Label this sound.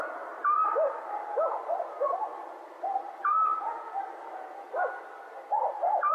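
animal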